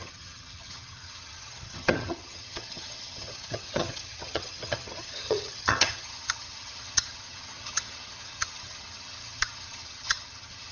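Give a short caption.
A piece of meat, which looks like chicken breast, frying on diced onion in a pan with a steady sizzle while a turner presses it; the sizzle cuts off suddenly.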